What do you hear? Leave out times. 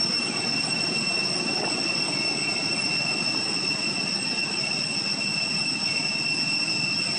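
A steady high-pitched whine that holds one pitch throughout, over a constant rushing background.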